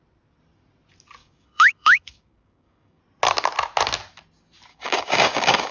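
Two quick rising chirps a third of a second apart, then two bursts of plastic clattering as flower-shaped plastic slime containers are shuffled and knocked together in a plastic basket.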